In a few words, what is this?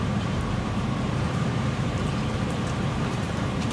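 car engine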